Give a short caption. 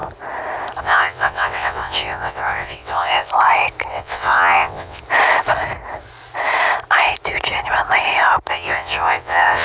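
A woman whispering unintelligibly close to the microphone.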